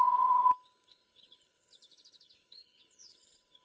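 A steady, high single-tone censor bleep that cuts off abruptly with a click under a second in. It is followed by faint, rapid chirping trills in quiet background ambience.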